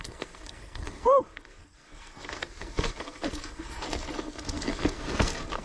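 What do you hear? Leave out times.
A mountain bike rattling and clattering over a rough, rocky trail, with many sharp knocks from the bike and tyres hitting stones.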